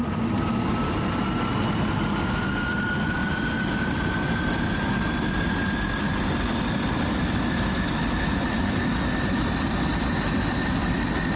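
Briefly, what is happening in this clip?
MiG-15 jet's turbojet engine spooling up during start-up.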